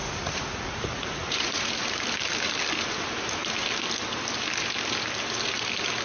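A man urinating onto the dirt and leaf litter of the forest floor, a steady trickle and splash with a few faint clicks over it.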